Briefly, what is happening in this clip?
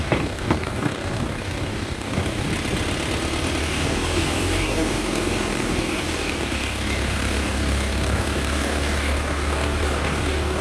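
An old truck's engine running at low speed on a rough dirt track, with the body rattling and knocking over bumps.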